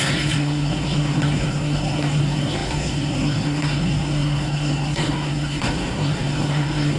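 Light clinks of two metal spoons scraping against each other and tapping the glass rims as whipped coffee foam is spooned onto glasses, about eight irregular clicks, the loudest just after the start. A steady low hum runs underneath.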